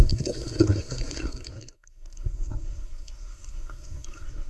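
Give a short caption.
Underwater sound heard through an action camera: muffled water movement with many scattered crackling clicks.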